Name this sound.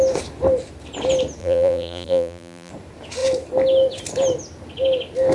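dove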